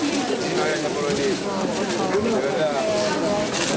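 Several people talking at once, their voices overlapping into unintelligible chatter.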